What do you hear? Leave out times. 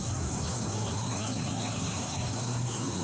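Outdoor ambience: a steady high-pitched insect drone with scattered small bird chirps, over a low rumble of wind on the microphone.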